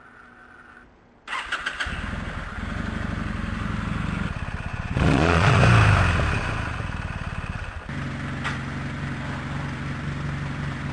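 Kawasaki W800's air-cooled parallel-twin engine with an aftermarket Remus silencer, started on the starter about a second in after a faint hum and catching almost at once. It idles, is blipped once with a rising and falling rev about five seconds in, then settles back to a steady idle.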